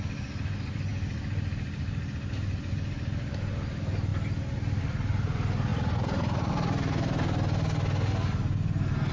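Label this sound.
rumble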